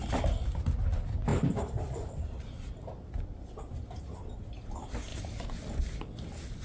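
Jindo dog moving about on a carpeted floor while playing with a rubber ball toy: soft paw steps and scuffs with a few short knocks, the loudest about one and a half seconds in.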